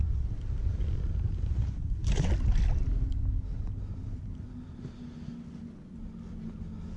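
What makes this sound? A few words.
wind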